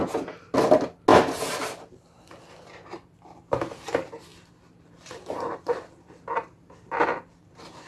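Clear plastic blister tray and cardboard packaging of an action figure being handled on a wooden table: crinkling, rustling and light knocks, with the loudest crackle about a second in and softer handling noises after.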